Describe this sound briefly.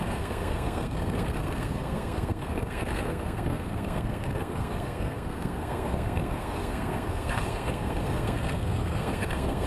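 Steady wind rush and road rumble picked up by a camera riding on a bike-share bicycle in motion, with a few faint knocks from bumps in the road.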